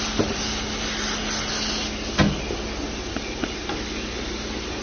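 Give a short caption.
Carpet pre-spray hissing from a pressurized spray wand in repeated bursts as the enzyme stain solution is misted over the carpet, with a steady low hum of equipment underneath and a few light clicks.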